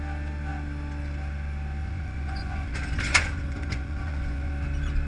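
Hydromak paving machine's engine running steadily while its hydraulic boom works the paver clamp, with a single sharp clank a little past halfway as the clamp meets the stack of concrete pavers, and a lighter click soon after.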